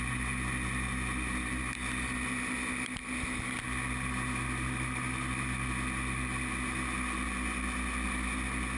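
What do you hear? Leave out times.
Paramotor's engine and propeller running steadily in flight.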